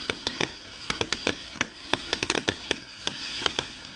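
Fireworks display going off: rapid, irregular bangs, several a second, over a steady hiss.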